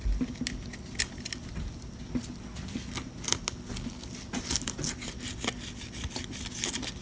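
Fillet knife cutting through a bluegill along its backbone, with scattered small crunching clicks as the blade passes over the bones.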